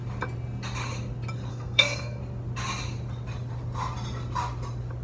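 Cutlery and dishes clinking and scraping during a meal, with one sharp ringing clink about one and a half seconds in, over a steady low hum.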